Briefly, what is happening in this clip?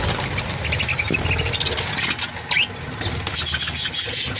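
Small yellow-green pet parrots chirping and chattering at a clay-pot nest, with two loud bursts of rapid, busy chatter.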